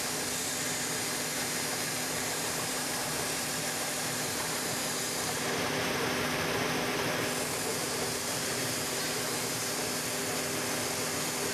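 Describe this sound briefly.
Small CNC router milling a cylindrical workpiece turned on a rotary axis: the spindle runs with a steady hum and hiss.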